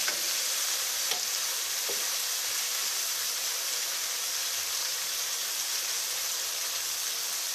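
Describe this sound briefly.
Cubes of silken tofu shallow-frying in oil in a frying pan, giving a steady sizzle.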